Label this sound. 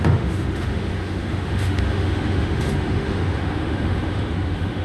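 car door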